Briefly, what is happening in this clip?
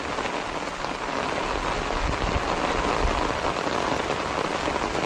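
Heavy rain falling steadily on a wet road: a dense, even hiss.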